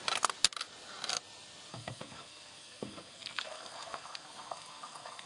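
Water poured from a plastic jug through a funnel into a plastic reservoir tank, trickling and gurgling faintly. A quick cluster of sharp clicks and knocks comes about half a second to one and a half seconds in.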